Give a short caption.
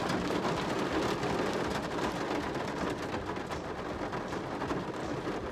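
Heavy rain pelting on a car, heard from inside: a dense, steady patter of drops on the roof and windscreen.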